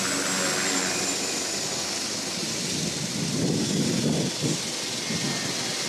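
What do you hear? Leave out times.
AgustaWestland AW139 twin-turboshaft helicopter on the ground with rotors turning: a steady high turbine whine over engine and rotor noise.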